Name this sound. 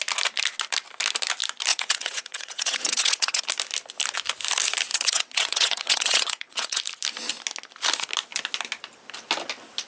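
plastic packaging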